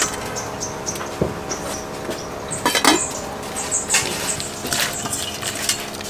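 Metal cookware clinking and clattering: a colander set down on a metal plate at the start, then an aluminium pot lid lifted off with one loud clank about two and a half seconds in, followed by lighter knocks as lemongrass is tipped from a plate into the pot.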